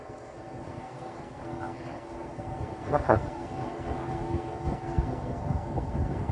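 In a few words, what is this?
flute kite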